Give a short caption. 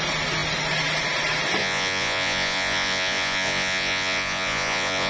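Sawmill saw and its drive motor running steadily while sawing red meranti timber into boards, a continuous loud machine noise.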